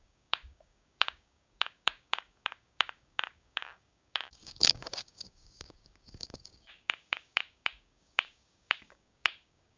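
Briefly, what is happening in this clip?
Pool balls clacking and rattling against each other in a rack as hands rub and shuffle them.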